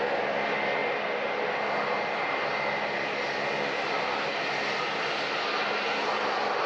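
Airbus A321-231 jet airliner taxiing past with its IAE V2500 turbofan engines at low power: a steady jet rumble with a high whine above it.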